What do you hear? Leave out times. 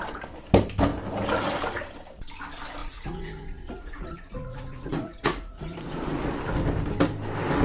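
Water splashing and sloshing in a plastic spin-mop bucket, with a few sharp knocks.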